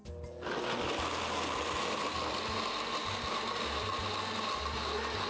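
Countertop blender switching on under a second in and running steadily at full speed, crushing ice and liquid into a frozen slush drink.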